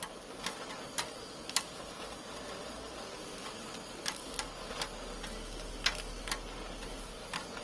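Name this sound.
griddle spatula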